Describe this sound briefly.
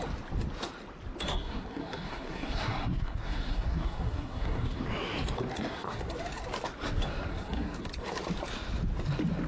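Wind buffeting the microphone in repeated gusts, over sea water washing along the boat's hull, with scattered clicks and knocks from the rod and reel being worked.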